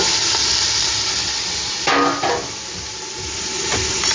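Chopped tomatoes and browned onions sizzling in hot oil in an aluminium pot, the sizzle gradually fading. About two seconds in there is one sharp metallic clank with brief ringing.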